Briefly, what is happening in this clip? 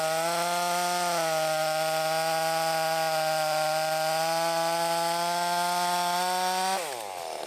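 Ported Echo CS-355T 35cc two-stroke chainsaw at full throttle cutting through sugar maple.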